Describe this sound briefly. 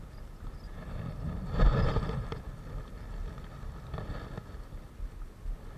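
Wind buffeting an outdoor camera microphone as a steady low rumble.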